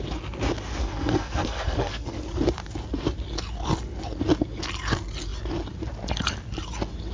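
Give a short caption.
Close-miked crunching and chewing of soft, crumbly ice, a dense run of small crackling crunches as mouthfuls are bitten and chewed.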